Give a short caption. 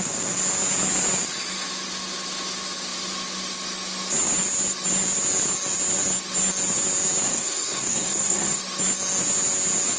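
Milling machine spindle running a small end mill through a plastic plate: a steady high-speed whine and cutting hiss.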